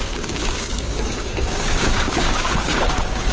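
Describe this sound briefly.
Mountain bike tyres rolling over a wet, muddy dirt path, with a steady gritty crackle and the squelch and splash of mud and puddle water.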